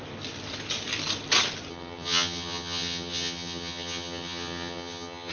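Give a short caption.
Butter paper crinkling and rustling as a baked brownie is lifted out of its metal baking tin and the paper is peeled from its sides.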